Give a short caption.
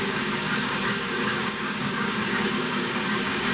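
Cordless drill running steadily at speed, boring a larger bit through very hard ceramic wall tile to enlarge a hole.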